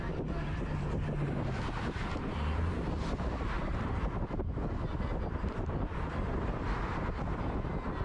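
Wind rushing and buffeting over the microphone of a camera riding on a moving road bike, a steady loud rumble with no break.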